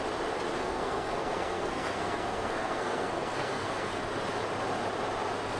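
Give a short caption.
Tracked earthmoving machinery working: diesel engines running steadily, their low note shifting several times, along with the noise of steel crawler tracks.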